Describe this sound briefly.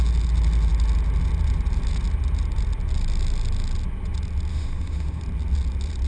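Single-turbo Toyota Supra heard from inside the cabin on a drag-strip pass.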